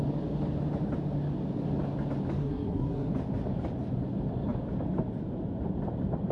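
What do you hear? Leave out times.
Maybach diesel engines of a Class 42 'Warship' diesel-hydraulic locomotive running steadily under power, heard from a carriage window of the train it hauls, along with wheel and rail noise.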